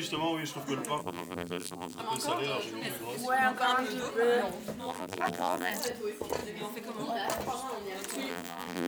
L'Hocaille, Ottignies-Louvain-la-Neuve, Belgique - KAP Le Levant
The workshop is near to the end. People are kneading the bread and everybody is happy. As this is friendly, ambience is very noisy ! After kneading, students will go back home and they will be able to bake it. Persons with down syndrome taught perfectly students.
Ottignies-Louvain-la-Neuve, Belgium, 24 March 2016